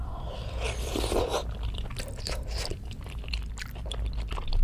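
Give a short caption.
Close-miked eating: breathy sounds.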